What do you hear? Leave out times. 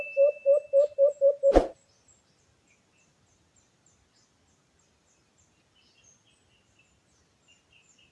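An alimokon dove calling.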